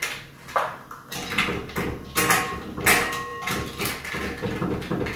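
Ice cubes, glass and a metal shaker tin clinking and knocking while a cocktail is built in a wine glass: a dozen or so irregular clinks and knocks.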